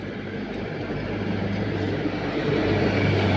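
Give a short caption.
A motor vehicle passing by.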